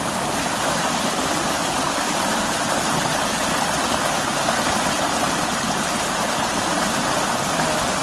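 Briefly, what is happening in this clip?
Small mountain creek pouring over a fallen log in a low cascade.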